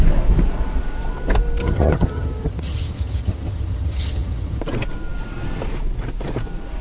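Electric seat motor whirring in runs as the power front seat slides, with a few clicks between runs.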